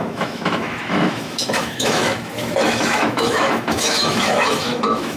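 A cooking spoon scraping and clinking against a pot as chopped onions are stirred, in irregular strokes with the loudest clink about four seconds in.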